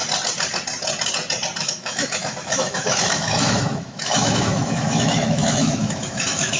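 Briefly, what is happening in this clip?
Boss Hoss V8 motorcycle engine being started and run, a rough mechanical sound that surges and drops several times with short lulls in between.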